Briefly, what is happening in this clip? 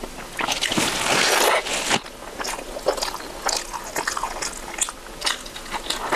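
Close-miked eating of rice and curry by hand: wet squishing as fingers mix rice with curry, and mouthfuls chewed with lip smacks and many sharp little clicks and crunches.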